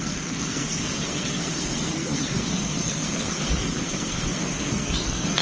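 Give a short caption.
Outdoor ambience: a steady high-pitched insect drone.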